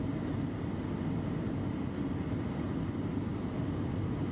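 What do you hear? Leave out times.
Cabin noise inside an Airbus A319-112 in flight, heard from a window seat over the wing: its CFM56 engines and the air rushing past the fuselage make a deep, even rumble that holds steady without any change in pitch or level.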